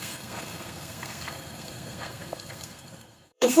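Creamy tomato sauce simmering in a pan: a faint steady hiss with a few soft ticks, which cuts off about three and a half seconds in.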